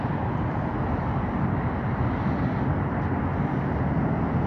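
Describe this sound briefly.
Steady hum of outdoor road traffic.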